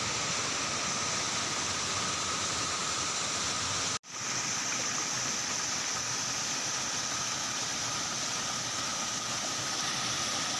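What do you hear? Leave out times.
Small waterfall spilling over stepped rock ledges into a pool: a steady rushing of falling water, with two brief dropouts.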